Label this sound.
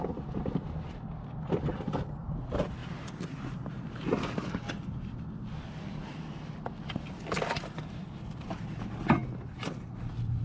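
impact wrench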